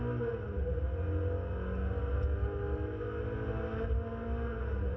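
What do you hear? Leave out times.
Renault Clio Sport 182's 2.0-litre four-cylinder engine at racing pace, heard from inside the cabin: the revs climb and fall back again and again as the car accelerates through the gears, brakes and downshifts.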